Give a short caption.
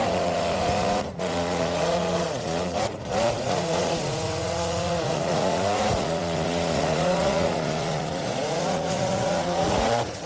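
Demolition derby compact cars' engines revving hard, their pitch surging up and down again and again as they push against one another with wheels spinning in the dirt.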